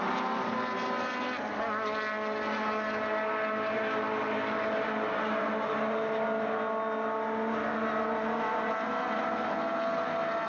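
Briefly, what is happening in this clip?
Several circuit-racing cars' engines running hard at high revs, pitches rising and falling as the cars accelerate, shift and pass.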